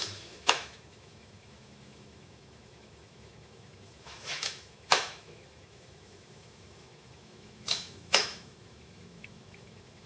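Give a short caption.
Caulking gun clicking as its trigger is squeezed and released to push out gap filler.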